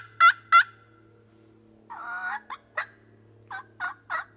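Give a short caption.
Wild turkey yelping: a raspy note.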